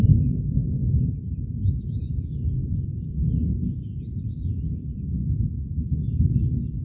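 Thunder rumbling low and long, loudest at the start and slowly fading. A bird chirps twice above it.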